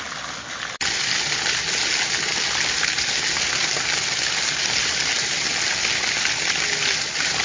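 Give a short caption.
Steady rush of flowing water from a small waterfall and stream.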